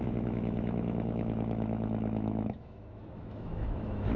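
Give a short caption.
Caterpillar 3406E diesel in a heavily loaded semi truck, heard through 6-inch stacks and an Aero Turbine 5050xl muffler. Its exhaust note falls in pitch again and again as the rpm drops.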